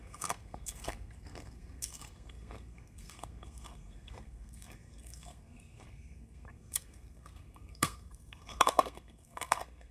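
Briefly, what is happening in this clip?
A person biting and chewing dry, hard chunks of edible clay close to the microphone.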